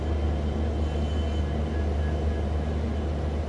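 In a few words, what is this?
diesel locomotive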